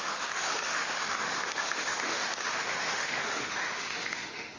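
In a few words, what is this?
applause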